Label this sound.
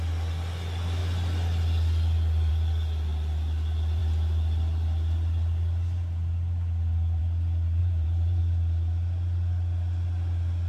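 truck engine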